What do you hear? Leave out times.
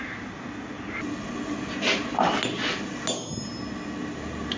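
Hammer blows ringing on a tool held against a red-hot spring-steel bar on an anvil: about a dozen sharp metallic strikes at an uneven pace, often in pairs.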